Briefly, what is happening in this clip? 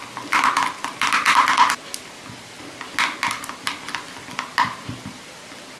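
A knife and a spatula knocking and scraping against a glass bowl as a mayonnaise dressing is stirred.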